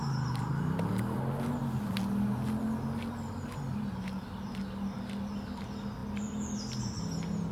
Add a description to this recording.
This was recorded at about 07:20. It includes the sounds of nature, an emergency service vehicle travelling towards Trafalgar Square along The Mall, a rather impressive motor bike and various joggers and walkers.